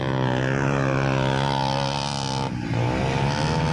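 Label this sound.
motorcycle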